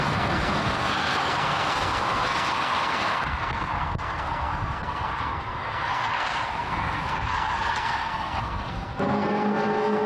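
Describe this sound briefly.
Racing car engines revving hard as touring cars lap a circuit, the engine pitch climbing and dropping with gear changes.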